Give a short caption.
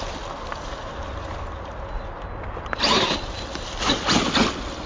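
Wind rumbling on the microphone.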